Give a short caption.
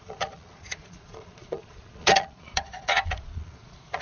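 A thin metal pick scraping and clicking in a crevice of a Mazda Miata's body panel, prying at a lodged coin, with irregular light metallic clinks that ring briefly.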